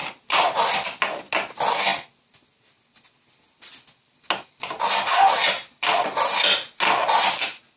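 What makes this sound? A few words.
knife sharpener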